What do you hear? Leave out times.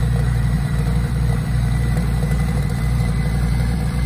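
Twin-turbocharged Audi R8 cold start.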